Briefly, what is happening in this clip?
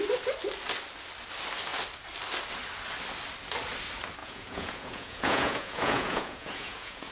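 Nylon hair-cutting cape rustling and swishing as it is shaken out and swung over the shoulders of a seated person, in uneven crinkly bursts.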